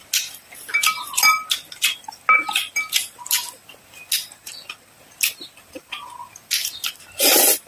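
Chopsticks and a spoon clicking and clinking against a glass bowl as noodles are lifted from the soup, then two loud slurps of noodles near the end.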